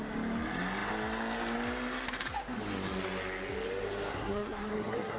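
Toyota Hilux pickup with a swapped-in Honda B16 four-cylinder engine accelerating hard down a drag strip. Revs climb, drop at an upshift about two and a half seconds in, then climb again.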